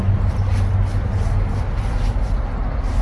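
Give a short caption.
Outdoor background rumble.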